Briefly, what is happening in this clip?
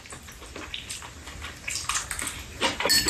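Spoons and metal chopsticks clinking and scraping against bowls, a frying pan and a metal serving tray while two people eat, in irregular short clicks with brief pauses.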